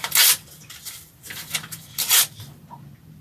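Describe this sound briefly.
A paper sign being torn up by hand into shreds.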